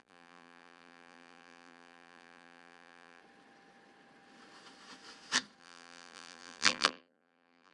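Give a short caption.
Pampered Chef Veggie Wedger's serrated stainless-steel blades pushed down through a whole apple.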